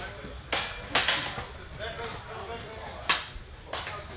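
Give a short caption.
Eskrima sticks striking during sparring exchanges: about ten sharp cracks, some in quick doubles.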